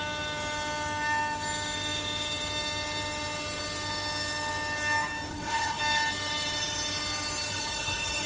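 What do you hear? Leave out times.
Router spindles of a Holztek D2400CNC door lock-and-hinge boring and mortising machine running at speed and cutting into a wooden door, a steady high whine of several tones.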